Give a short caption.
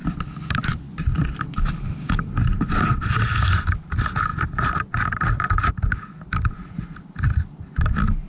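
Irregular crunching and scraping of dry leaf litter and brush being trodden and pushed through.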